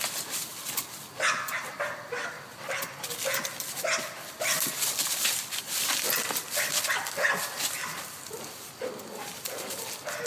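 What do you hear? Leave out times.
A pit bull making short, irregular barking sounds while hanging on and tugging at a springpole rope, its feet scuffing dry leaves.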